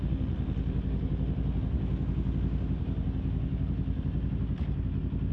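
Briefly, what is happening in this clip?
Kawasaki Ninja 400's parallel-twin engine idling steadily at a constant pitch while the bike is stopped in traffic.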